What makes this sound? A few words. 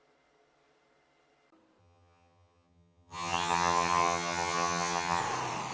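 electric drill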